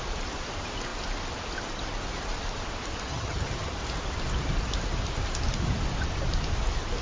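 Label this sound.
rain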